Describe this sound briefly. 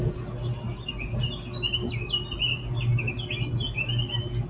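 Recorded birdsong from a YouTube bird video playing through computer speakers.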